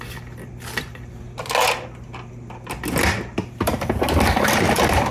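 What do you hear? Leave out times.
Pump-action salad spinner spinning washed lettuce dry.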